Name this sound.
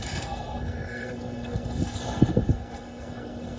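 impact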